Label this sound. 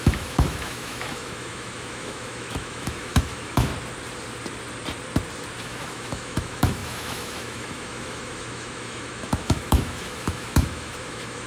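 punching bag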